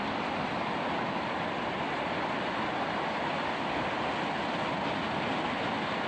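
Ocean surf breaking offshore and washing up a sandy beach: a steady rushing wash with no single crash standing out.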